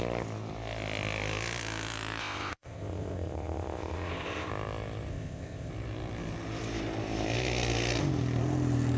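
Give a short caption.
Racing quad (ATV) engines revving, their pitch rising and falling as they run the dirt track.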